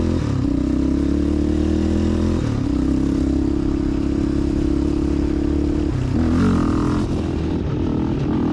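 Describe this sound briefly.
2006 Yamaha Raptor 700R's single-cylinder four-stroke engine running under throttle while riding, its pitch climbing, dropping back and climbing again several times.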